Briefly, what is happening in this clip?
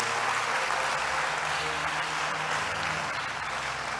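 A church congregation applauding, many hands clapping together.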